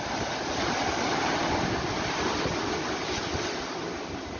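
Sea waves breaking and washing in foam among the shore rocks: a rush of water that swells about a second in and then slowly ebbs.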